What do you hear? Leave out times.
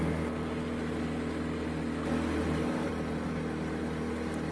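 Small boat's outboard motor running steadily under way.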